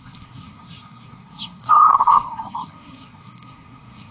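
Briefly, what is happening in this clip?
Zebra dove (perkutut) cooing.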